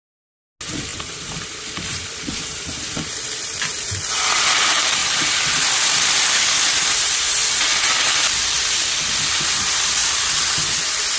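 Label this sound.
frying pan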